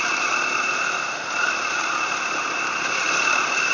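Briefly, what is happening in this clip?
Dirt bike engine running steadily under way, heard from a camera mounted on the bike, with wind noise on the microphone.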